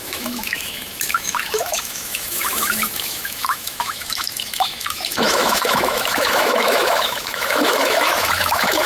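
Water dripping and trickling off a mesh umbrella fish trap just lifted out of a shallow stream. From about five seconds in, rubber boots wade through the water with a splash at each step.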